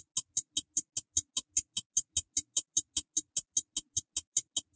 Ticking Stopwatch
A ticking analog stopwatch. No frills. Can be looped.
Analog-Stopwatch, Beat, Frenetic, Pulse, Stopwatch, Ticking, Timer